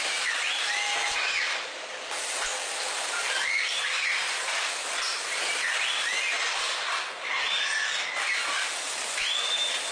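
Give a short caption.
Industrial robots in an automated car-body production line.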